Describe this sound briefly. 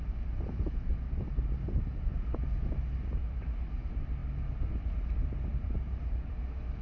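A large engine drones low and steady.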